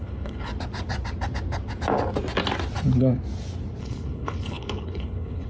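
Pencil writing on paper: a quick run of short scratchy strokes, about eight a second, with one louder tap of the pencil a little after one and a half seconds in.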